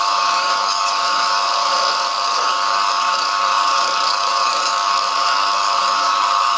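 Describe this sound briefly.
Metal-turning lathe running with a steady whine, a cutting tool boring out the centre hole of a spinning glued bamboo-parquet disc.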